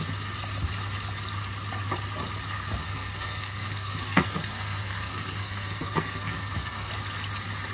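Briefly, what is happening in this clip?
Kitchen tap water running steadily into a stainless steel sink onto a pile of eggs. A handful of sharp clicks and knocks come as the eggs are rinsed and set down against one another and the steel.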